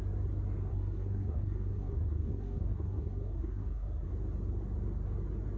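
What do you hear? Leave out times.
Kittens purring: a steady low rumble.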